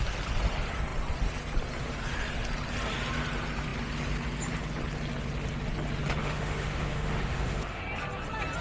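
A steady low engine hum over wind and water noise, which cuts off about seven and a half seconds in. Faint voices of a crowd of people follow.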